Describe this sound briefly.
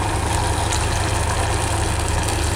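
Water poured from a glass jug into a hot saucepan of frying tomato paste, onion and garlic: a steady hiss over a steady low hum.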